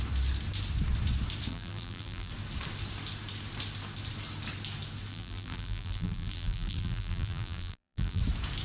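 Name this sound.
rain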